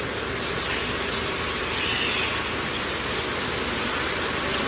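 Insects buzzing in a steady drone, an even hiss with no breaks or strikes.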